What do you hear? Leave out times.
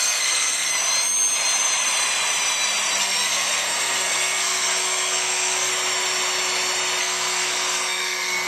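Power Team PE554 electric hydraulic pump with a 1-1/8 hp motor, running steadily with a loud whine.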